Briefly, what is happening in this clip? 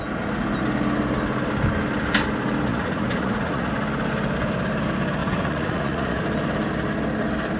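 Electric barrier mechanisms of a level crossing running steadily as they raise the two booms.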